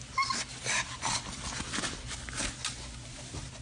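Pug making a couple of short whining sounds early on, then snuffling, with a few light clicks and knocks.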